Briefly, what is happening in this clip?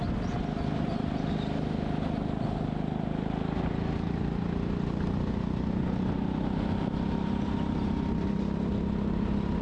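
Go-kart engine running steadily under load as the kart laps the track, heard from on board the kart. Its pitch rises and falls only a little through the corners and straights.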